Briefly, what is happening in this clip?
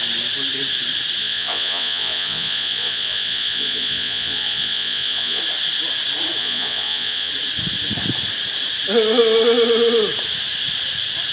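Insects keep up a steady high drone.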